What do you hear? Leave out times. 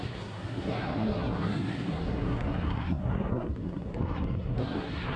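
Wind rushing over a skydiver's helmet-mounted camera microphone while the skydiver flies under an open parachute canopy, a loud rushing noise that swells and eases in uneven gusts.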